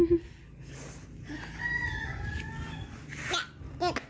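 A rooster crowing once: a long call from about one and a half seconds in, lasting over a second. A short loud knock with a brief voice-like sound comes right at the start.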